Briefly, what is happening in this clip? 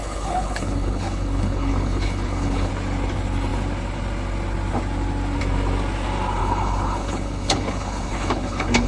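Diesel engines of a JCB 3DX backhoe loader and a farm tractor running steadily at work.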